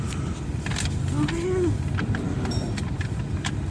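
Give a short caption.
Steady low rumble of a car cabin.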